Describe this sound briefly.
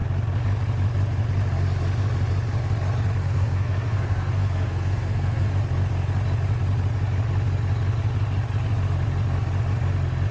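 Vehicle engine running steadily at low speed, a constant low drone heard from on board as it drives slowly over a grassy track.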